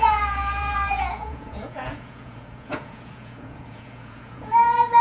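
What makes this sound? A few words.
toddler crying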